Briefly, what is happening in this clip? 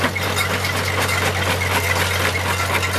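Engine-driven antique gold ore mill machinery running, with a steady low drone and dense rapid knocking and rattling as rock is fed in and crushed.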